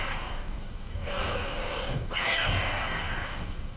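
A woman breathing hard from exertion, with three long breaths in and out; the second and third come back to back in the second half.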